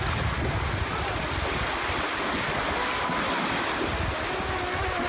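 Sea waves washing and breaking along the shore, with wind on the microphone. Through it comes the faint whine of a Feilun FT012 RC boat's electric motor out on the waves, wavering up and down in pitch as the throttle changes.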